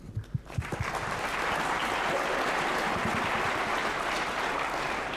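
Audience applauding, starting about half a second in, building up and then fading near the end.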